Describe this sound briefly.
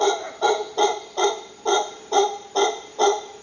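Mantled howler monkeys howling.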